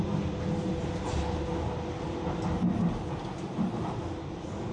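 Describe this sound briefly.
Docklands Light Railway train running, heard from inside the carriage.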